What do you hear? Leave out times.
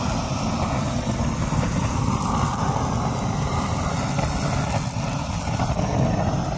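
Propane weed-burner torch burning steadily, a continuous rushing noise, as it singes the hair off a hog's hide.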